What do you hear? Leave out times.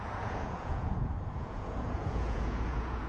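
Cars passing a moving bicycle on a country road.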